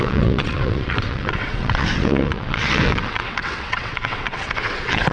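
Ice-hockey skates striding and scraping on the ice, with a series of sharp clicks as the stick blade handles the puck.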